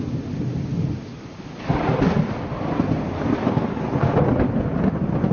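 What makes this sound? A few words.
thunder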